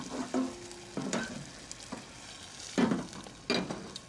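A metal pan being set on a gas stove's grates, knocking sharply a few times, the loudest about three seconds in, over a faint steady sizzle from a pot on the stove.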